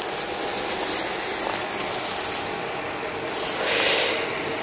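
Crickets trilling: one steady, high-pitched tone broken by short gaps.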